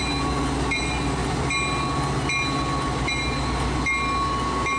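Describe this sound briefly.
Metra commuter train's diesel locomotives approaching and passing close.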